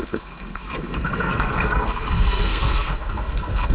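Underwater sound picked up by a camera below the surface: a crackling low rumble of moving water that grows louder toward the end, with a hissing rush of bubbles from about one and a half to three seconds in.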